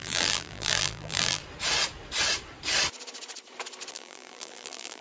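Aerosol can of spray-on air filter oil sprayed in short hissing bursts, about two a second, onto a foam air filter, the bursts stopping a little past halfway. After that only a faint, fine crackle.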